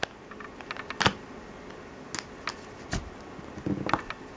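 A handful of light, irregular clicks and taps as a scraper card and a silicone stamper work against a metal nail-stamping plate.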